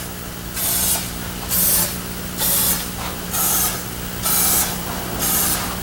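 Short hissing spray bursts, eight of them about a second apart, from a spray can worked by hand at the intake trumpets of a Judd V10 racing engine, over a faint steady low hum.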